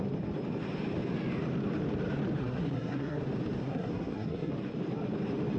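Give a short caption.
Wooden roller coaster train running at speed on its wooden track, heard from on board: a loud, steady rumble and clatter of the wheels mixed with wind rushing over the microphone.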